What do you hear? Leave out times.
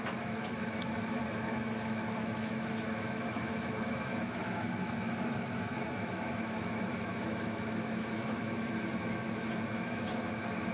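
Steady mechanical hum of commercial kitchen equipment with several steady tones.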